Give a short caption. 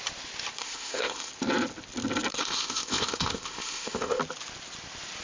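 Steering-wheel quick-release hub being worked by gloved hands.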